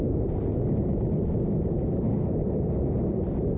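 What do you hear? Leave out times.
Wind rushing over the microphone on a moving motorcycle, mixed with the bike's engine and tyre noise, steady and loud at highway speed, about 65 to 100 km/h.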